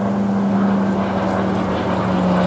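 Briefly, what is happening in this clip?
Supermarine Spitfire's V12 piston engine in a low flypast, its note falling steadily in pitch as it passes.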